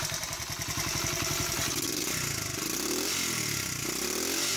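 1982 Honda CT70's small single-cylinder four-stroke engine idling, then revved up and let back down twice from about two seconds in.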